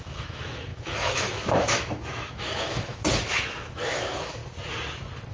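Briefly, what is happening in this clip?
A man breathing hard through a kettlebell and push-up workout.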